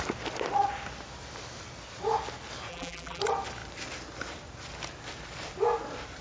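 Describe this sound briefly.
Gloved hands working potting soil around a marigold in a plastic bucket.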